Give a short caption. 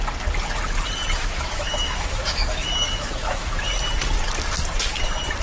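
Shallow creek water trickling over rocks.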